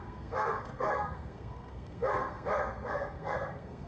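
A dog barking in two runs: three barks about half a second apart, a pause of about a second, then four more.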